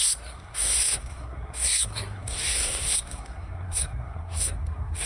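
A straw broom swept in quick strokes across a freshly milled white oak slab, its bristles swishing about seven times; the last few strokes are shorter and softer.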